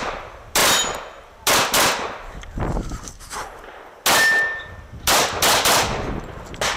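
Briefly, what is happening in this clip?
Semi-automatic pistol fired rapidly at close range, about thirty shots mostly in quick pairs, with brief pauses between strings as the shooter moves between positions.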